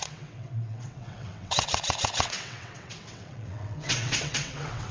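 Airsoft rifles firing in short, rapid bursts of sharp snapping shots: a burst ending just as it begins, a loud string of about eight shots about two seconds in, and a softer burst about four seconds in.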